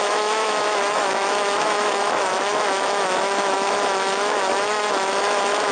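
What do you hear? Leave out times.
Parrot Disco fixed-wing drone's electric motor and pusher propeller whining steadily in flight, heard from on board, the pitch wavering slightly over a steady hiss.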